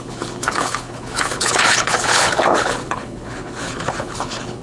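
Loose sheets of printer paper rustling and flapping as a printed manual is leafed through, loudest about two to three seconds in.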